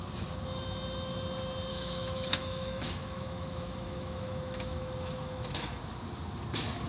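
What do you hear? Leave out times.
Automatic tunnel car wash heard from inside the car: a steady wash of water spray and cloth strips over the body.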